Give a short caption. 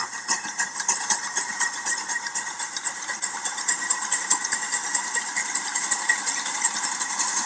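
Steam locomotive whistle giving two short toots.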